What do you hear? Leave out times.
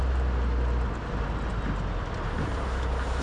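A heavy truck's diesel engine pulling away with an unladen converter dolly in tow. The low engine note swells and drops a few times as it drives.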